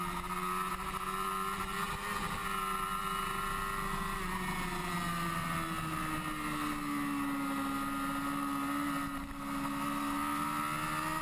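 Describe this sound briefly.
Honda CBR1000RR's inline-four engine running hard at track speed, its pitch rising and falling through the gears.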